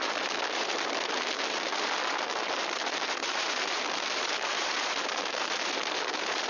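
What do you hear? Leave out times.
Motorboat under way.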